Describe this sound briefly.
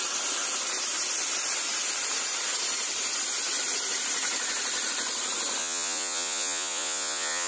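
A 24 hp diesel engine running steadily, driving a circular saw that rips palm logs into planks.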